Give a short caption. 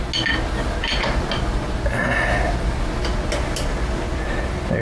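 Scattered light metallic clicks and ticks as a Honda CB750 engine is turned over slowly by hand with a wrench on the crankshaft bolt.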